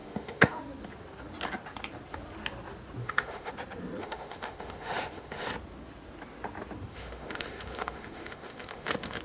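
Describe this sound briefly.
Unboxing a cable.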